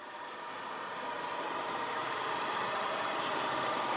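Airflow noise in the cockpit of a DG-505 two-seat glider in flight: a steady rushing hiss with a few faint steady whistling tones, swelling up over the first two seconds. The recording is sped up to 250% with the pitch kept, which gives it a jet-like sound.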